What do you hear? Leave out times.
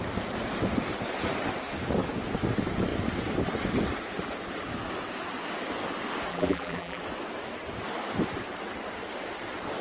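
Sea waves washing and breaking over the rocks of a stone jetty, rising and falling, with wind buffeting the microphone.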